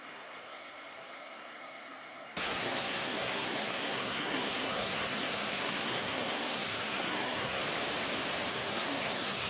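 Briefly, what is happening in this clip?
Waterfall, a steady rush of falling water.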